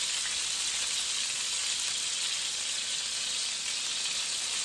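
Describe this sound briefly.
Cod fillets sizzling steadily as they pan-fry in hot oil.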